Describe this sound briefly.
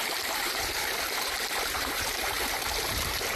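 Water flowing steadily, like a stream or irrigation channel running, with low uneven rumbling underneath.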